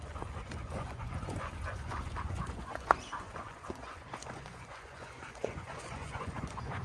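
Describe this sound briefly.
Dogs panting.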